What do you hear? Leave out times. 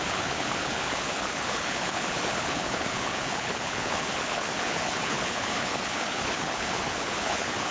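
Loud, steady rush of a flood-swollen creek churning through muddy rapids.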